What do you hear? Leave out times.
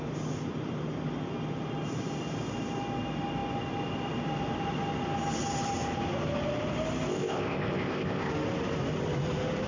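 Kintetsu 1031 series four-car electric train pulling away.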